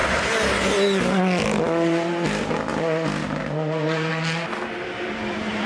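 Rally car engine at full effort on a wet tarmac stage, its note stepping up and down through several gear changes, over the hiss of tyres throwing spray.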